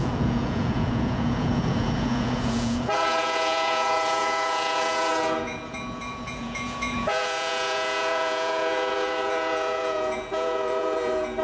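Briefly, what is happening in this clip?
Diesel freight locomotives pass with engines running and sound a multi-note air horn in two blasts.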